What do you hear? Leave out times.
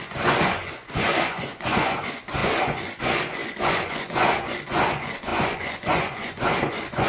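Tupperware Extra Chef pull-cord chopper worked by hand.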